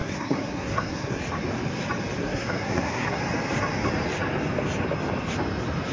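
C17-class 4-8-0 steam locomotive rolling slowly past at close range: a steady hiss of steam with the clatter and clicking of its wheels and rods on the rails.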